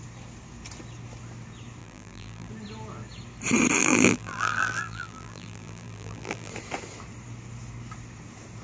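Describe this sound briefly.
Steady low hum over faint outdoor background.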